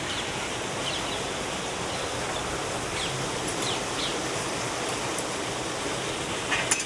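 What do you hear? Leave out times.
Steady rush of flowing river water.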